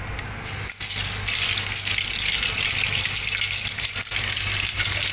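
Water running from a kitchen tap over a hand: a steady gushing splash that starts about half a second in.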